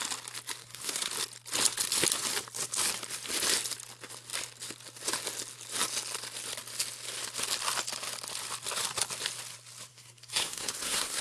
Sound effects > Natural elements and explosions
Dragging/digging at rocks and leaves
The sound of someone digging through undergrowth, rocks and leaves
digging, movement, dirt, rocks, leaves, drag, tearing